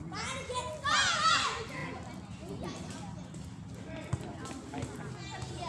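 Voices of players calling and chattering across an outdoor volleyball court, loudest a high-pitched voice with a wavering pitch about a second in. A single sharp knock a little after four seconds in.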